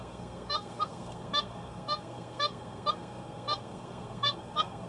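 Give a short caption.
Capuchin monkey giving short, squeaky pitched calls, about twenty in all, in three runs with pauses between.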